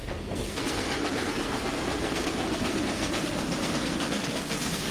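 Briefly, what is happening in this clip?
Western Maryland steam locomotive No. 734, a 2-8-0, working a freight train as it approaches.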